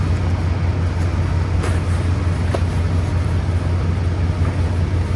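Steady low mechanical hum, like a running engine, with a couple of faint clicks about one and a half and two and a half seconds in.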